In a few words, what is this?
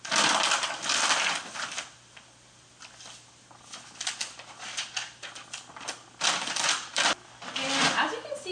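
plastic bag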